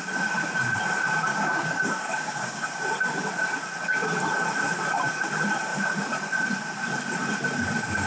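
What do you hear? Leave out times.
Underwater ambience picked up by a camera in its housing on the seabed: a low, irregular rumble of moving water under a steady high tone.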